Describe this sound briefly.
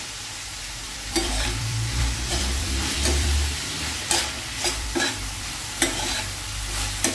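Chopped onion, capsicum and tomato sizzling in a stainless steel frying pan over a high gas flame.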